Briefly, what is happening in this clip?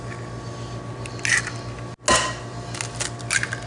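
Brownie batter being made in a glass mixing bowl. In the first part, ingredients going in give scattered single clinks and knocks against the glass, with a plastic measuring spoon among them.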